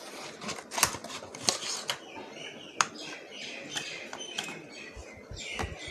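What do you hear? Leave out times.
Cardboard box and plastic packaging rustling and clicking as a folded tripod selfie stick is pulled out of its box by hand, with several sharp snaps.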